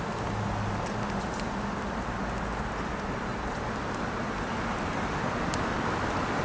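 Steady background noise of distant road traffic, with a few faint, sharp clicks scattered through it.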